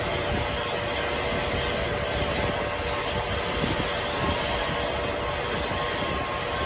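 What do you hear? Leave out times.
Steady mechanical drone of barn machinery, with a constant hum and a fainter, higher tone held above it.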